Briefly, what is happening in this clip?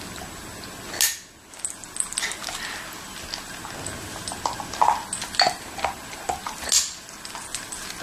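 Rings of a ring-stacking toy knocking and clicking against their wooden peg and each other as a wheaten terrier takes them in its mouth, with the dog's teeth clicking on the rings. The knocks are scattered and irregular.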